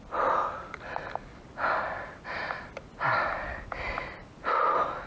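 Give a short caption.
A cyclist breathing hard.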